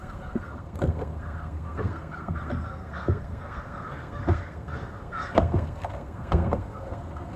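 A spinning reel being cranked slowly and evenly, giving a quick rhythmic chatter, while small waves slap against a boat hull about once a second over low wind and water noise.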